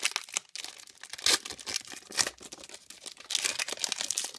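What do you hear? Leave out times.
Foil trading-card pack wrapper crinkling and tearing as it is ripped open by hand.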